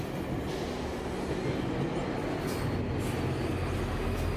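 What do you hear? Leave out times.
GO Transit bilevel coaches rolling past with wheels clicking over the rail joints.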